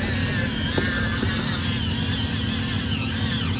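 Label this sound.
pencil sharpener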